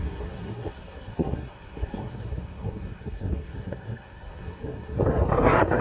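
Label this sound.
wind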